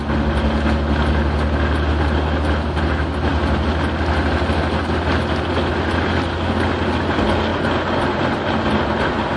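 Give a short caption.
Road noise inside a moving car on a concrete highway: steady tyre and engine noise.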